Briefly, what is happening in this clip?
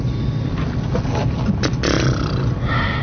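A steady low rumble of outdoor background noise.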